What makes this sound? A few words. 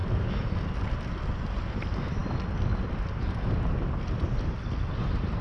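wind noise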